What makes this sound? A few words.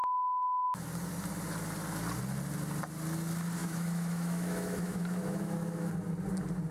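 vehicle engine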